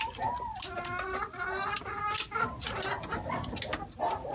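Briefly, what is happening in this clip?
Chickens clucking.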